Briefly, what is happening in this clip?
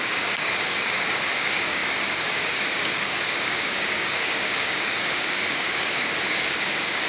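Steady, even rushing noise with no pitch, with a few sharp clicks scattered through it.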